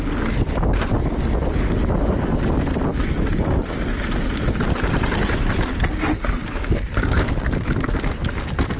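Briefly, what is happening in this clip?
Mountain bike ridden fast over dry dirt and rocky singletrack: wind buffeting the camera microphone over the rumble of knobby tyres, with frequent rattles and knocks from the bike over rocks and bumps.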